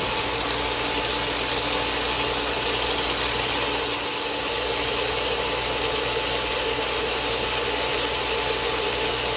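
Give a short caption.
Shrimp with garlic, celery and onion sizzling steadily in olive oil in a pan on an induction cooktop, with a thin steady tone running underneath.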